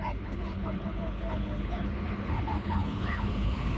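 Steady low rumble of road traffic on the highway alongside, with a child's voice heard in short snatches over it.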